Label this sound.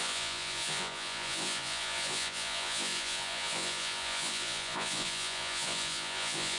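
drum brushes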